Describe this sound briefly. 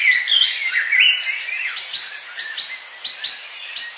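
Many small birds chirping and calling at once, a dense, overlapping chorus of short high notes and trills, over a faint steady high hiss.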